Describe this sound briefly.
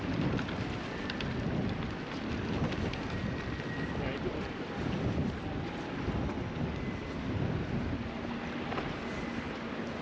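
Outdoor street ambience heard through a moving action camera: wind buffeting the microphone in uneven gusts, with passers-by's voices and traffic in the background.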